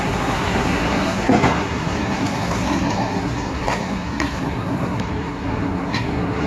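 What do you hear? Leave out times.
Skateboard rolling on asphalt amid steady street noise. There are a few sharp clacks.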